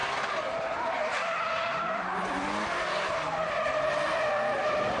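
Drift cars sliding sideways through a corner, engines at high revs with the pitch rising and falling, over a steady loud tyre squeal.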